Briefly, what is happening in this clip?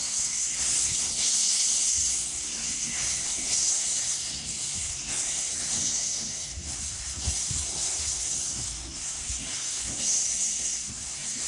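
Narrow-gauge (610 mm) steam locomotive pulling away with its cylinder drain cocks open: loud hissing of steam blowing from the cylinders in pulses with each stroke, fading as the engine moves off.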